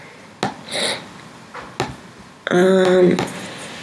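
Three sharp computer mouse clicks spread across a few seconds, with a soft sniff about a second in and a short hum from the person near the end.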